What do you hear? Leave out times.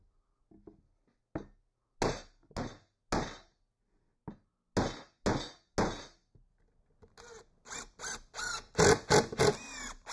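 Hammer blows on the wood of a box-jointed hive body, tapping the glued finger joints home. There are about seven spaced strikes.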